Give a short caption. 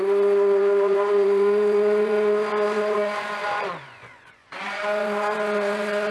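Electric random orbital sander starting up and running at a steady pitch.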